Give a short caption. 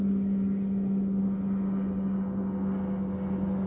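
Boat motor running with a steady drone at a constant pitch.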